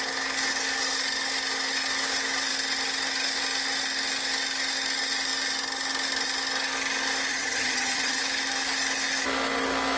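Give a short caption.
A 1x30 belt sander running while a high-speed steel lathe tool bit is ground against its belt, together with a shop vacuum running. The sound is loud and steady, with a constant hum, and shifts abruptly in character a few times.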